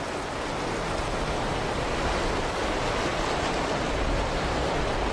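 Steady rush of water from a swollen river running over rapids, building slightly over the first second and then holding even.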